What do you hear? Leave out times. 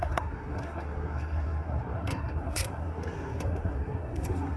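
A few light clicks and taps of a metal thermostat housing and a screwdriver being handled, over a low steady hum.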